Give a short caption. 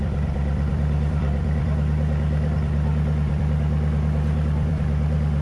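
Koenigsegg Agera RS's twin-turbo V8 idling steadily at a constant pitch.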